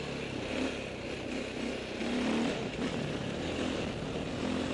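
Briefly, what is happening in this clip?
Dirt bike engine running under way, its pitch repeatedly rising and falling with the throttle, over a constant rush of wind noise.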